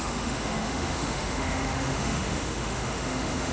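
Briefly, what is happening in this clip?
Tow truck's engine idling steadily: a low, even hum with a constant hiss over it.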